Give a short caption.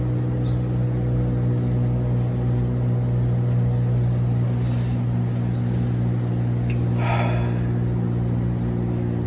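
A steady low hum with an even pitch.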